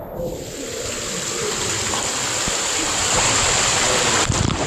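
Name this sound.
water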